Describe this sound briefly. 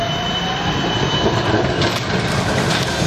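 Melbourne trams running on wet street track: a Z-class tram approaching with a wavering whine and wheels clicking over the rail joints.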